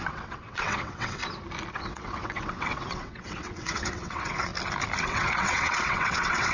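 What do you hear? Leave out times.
Plastic toy front loader pushed by hand across rough concrete: its plastic wheels roll and rattle with a scraping, gear-like clatter.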